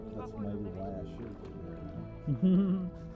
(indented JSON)
{
  "title": "Schlachtensee Berlin, Germany - lots of reasons",
  "date": "2013-07-24 22:05:00",
  "latitude": "52.44",
  "longitude": "13.22",
  "altitude": "37",
  "timezone": "Europe/Berlin"
}